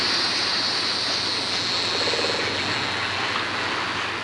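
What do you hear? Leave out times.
Outdoor chorus of frogs and insects: a steady high insect chirring.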